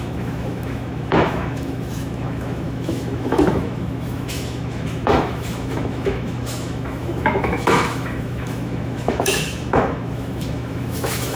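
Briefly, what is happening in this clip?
Hard household objects being handled and set down, making irregular clicks, knocks and clatters.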